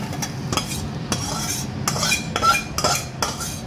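Metal spatula scraping and clinking against a kadai and a metal bowl as fried prawns are scooped out, a run of irregular short scrapes with a few ringing clinks.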